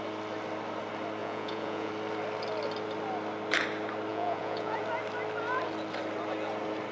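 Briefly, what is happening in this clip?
Portable fire pump engine idling steadily over crowd chatter.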